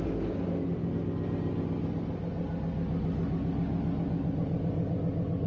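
Pickup truck's 305 V8 engine just started, settling into a steady idle with an even, pulsing exhaust note.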